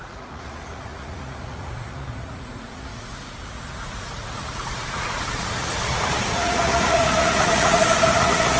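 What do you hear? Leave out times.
A double-deck electric suburban train passes through the station, building to a steady rumble with a faint hum.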